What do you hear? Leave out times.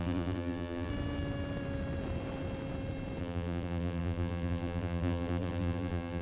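Electric motor and propeller of a Strix Stratosurfer FPV plane running in flight: a steady whine over rushing wind noise on the onboard camera's microphone.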